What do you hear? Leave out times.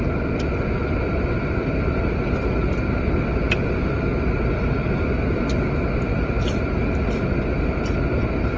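Steady hum of a parked car running, with its heater fan blowing, heard inside the cabin. A few faint clicks come and go over it.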